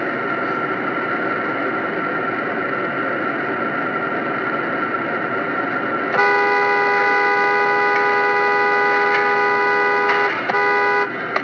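Steady car noise, then about halfway in a car horn sounds and is held for about five seconds, with a short break near the end.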